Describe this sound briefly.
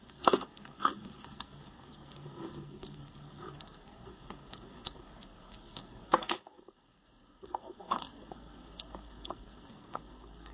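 Scattered clicks, taps and light rustling of small plastic flashlight parts being handled and worked apart with a small screwdriver during disassembly.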